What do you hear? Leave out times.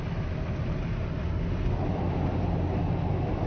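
Inside the cabin of a Volvo XC40 D3 at motorway speed: a steady low drone of its 2.0-litre four-cylinder turbodiesel mixed with tyre and wind noise. It grows a little louder as the car accelerates from about 135 to 155 km/h.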